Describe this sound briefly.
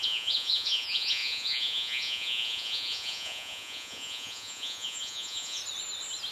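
Small birds chirping and twittering in a busy, overlapping chorus, in two stretches that each start and stop abruptly.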